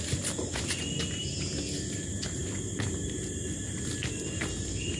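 Footsteps crunching over dry leaves and twigs on a forest path, with irregular snaps and one sharper snap about three seconds in. A steady high buzz of insects runs underneath.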